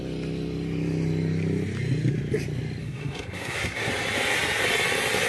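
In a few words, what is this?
fountain firework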